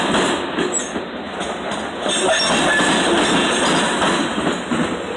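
Covered hopper cars of a freight train rolling past: a loud, steady rumble and clatter of steel wheels on the rails, dipping briefly twice as the cars go by.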